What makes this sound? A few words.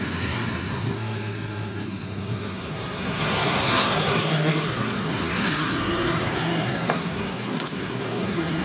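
engine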